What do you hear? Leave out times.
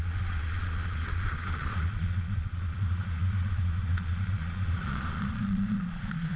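Wind rumbling on a GoPro's microphone during a fast ski run, with the hiss of skis sliding on groomed snow.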